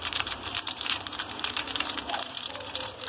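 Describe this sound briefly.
A group of mice nibbling and crunching dry food pellets: a faint, continuous patter of tiny crunching clicks.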